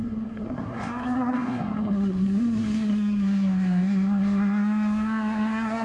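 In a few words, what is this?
rally car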